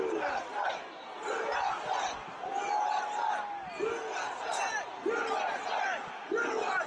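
A large crowd shouting and yelling, many voices overlapping, with single loud yells rising above it several times.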